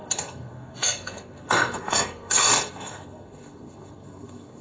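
Glass kitchenware and metal tongs being handled on a counter: a few sharp clinks and knocks, with the loudest, a short scraping clatter, about two and a half seconds in.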